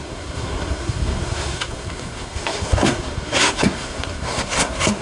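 Black leather dress shoes being put on at a tiled entryway: from about halfway in, a handful of short knocks and scuffs of the shoes against the tile floor, the loudest near the end.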